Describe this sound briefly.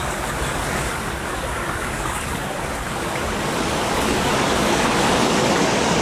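Creek water rushing over rocks.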